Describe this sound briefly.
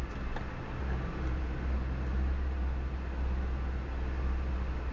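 Isuzu NPS 75-155 4x4 truck's diesel engine and drivetrain running steadily as the truck drives a rocky 4x4 track.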